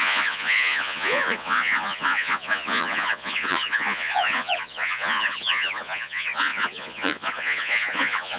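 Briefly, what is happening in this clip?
A flock of poultry calling over one another in a dense, loud, unbroken chatter.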